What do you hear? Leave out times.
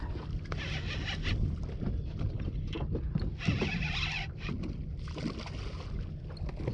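Boat engine idling with a steady low hum, under scattered knocks and clicks.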